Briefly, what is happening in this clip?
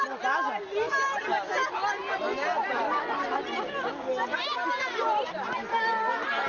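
Crowd chatter: many voices, mostly children's, talking and calling out at once in a dense, unbroken babble.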